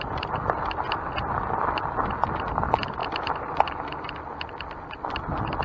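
Mountain bike riding along a dirt trail: a steady rush of tyre and riding noise, with many small irregular clicks and rattles from the bike.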